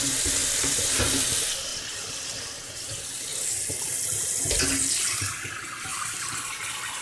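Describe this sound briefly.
Kitchen tap running full into a stainless steel sink, a steady splashing hiss.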